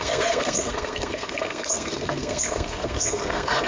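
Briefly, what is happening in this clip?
Hand saw cutting green bamboo into short tubes, in quick back-and-forth strokes that stop briefly a couple of times.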